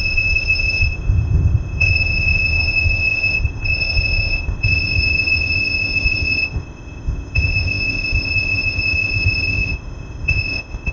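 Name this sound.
multimeter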